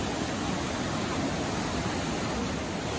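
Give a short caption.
Mountain creek in flood, high muddy water rushing steadily through a narrow rock gorge with whitewater.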